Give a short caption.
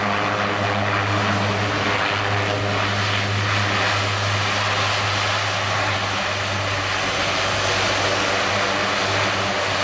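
Four Rolls-Royce AE 2100D3 turboprops and six-bladed propellers of a Lockheed Martin C-130J-30 Hercules taxiing on the ground. They make a steady, loud propeller drone with a deep hum.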